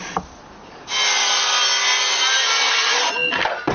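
HiKOKI C3606DA cordless circular saw cutting through 18mm hardwood plywood in one steady pass of about two seconds, starting about a second in. A few short knocks follow as the cut ends.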